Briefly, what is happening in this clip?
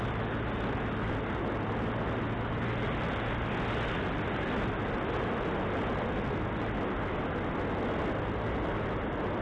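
An engine running steadily.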